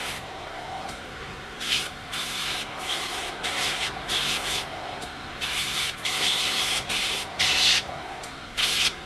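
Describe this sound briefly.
A single-action Paasche airbrush spraying paint in on-off bursts: a hiss of air with a faint steady whistle under it. It starts with three long passes.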